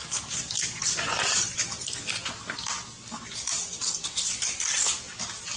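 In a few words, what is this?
dry leaves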